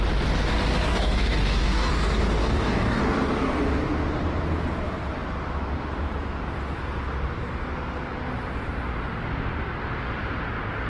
Ascolto il tuo cuore, città. I listen to your heart, city. Several chapters **SCROLL DOWN FOR ALL RECORDINGS** - It’s six o’clock with bells on Thursday in the time of COVID19 Soundwalk
"It’s six o’clock with bells on Thursday in the time of COVID19" Soundwalk
Chapter XXXVIII of Ascolto il tuo cuore, città. I listen to your heart, city
Thursday April 9th 2020. San Salvario district Turin, walking to Corso Vittorio Emanuele II and back, thirty days after emergency disposition due to the epidemic of COVID19.
Start at 5:46 p.m. end at 6:18 p.m. duration of recording 31'44''
The entire path is associated with a synchronized GPS track recorded in the (kmz, kml, gpx) files downloadable here: